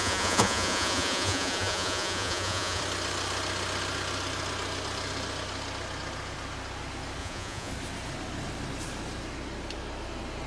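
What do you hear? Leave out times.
Isuzu Elf truck's engine idling steadily with a low hum.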